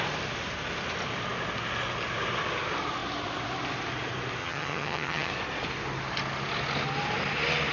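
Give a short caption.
Car engines running, with a steady low hum under general street noise and a couple of faint knocks.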